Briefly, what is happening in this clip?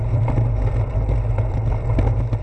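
Steady rumble of a bicycle rolling along, picked up through a handlebar-mounted action camera: wind on the microphone and road vibration.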